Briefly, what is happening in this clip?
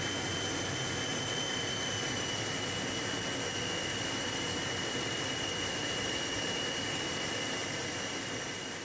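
A B-52H's eight TF33 turbofan jet engines heard from inside the cockpit at high power.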